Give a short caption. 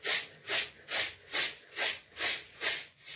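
Dry rice grains swished and shaken in a bowl as they are picked over for stones, a rhythmic rustling.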